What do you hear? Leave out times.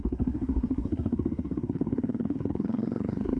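Yamaha MT-03 motorcycle running under way, mostly exhaust note with little wind noise.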